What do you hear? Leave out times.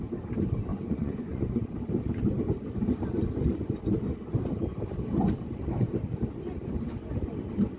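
Passenger train coach rolling slowly along the rails while pulling out of a station: a steady low rumble from the wheels, with irregular clicks and clanks.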